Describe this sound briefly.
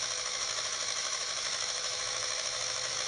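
Home-movie film projector running, a steady mechanical whir with no pauses.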